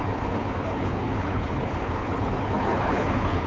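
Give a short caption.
JR Hokkaido 733 series 3000-subseries electric multiple unit running along the line.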